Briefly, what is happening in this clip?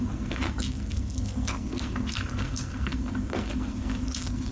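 A person chewing and biting chicken biryani eaten by hand, with many small clicks and crunches, over a steady low hum.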